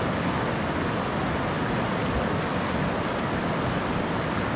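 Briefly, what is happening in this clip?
A mountain creek running high in flood, its whitewater rapids rushing in a steady, unbroken wash of noise.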